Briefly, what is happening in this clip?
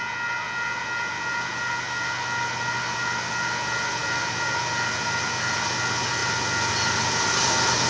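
Railroad crossing bell ringing steadily while a Union Pacific freight train approaches.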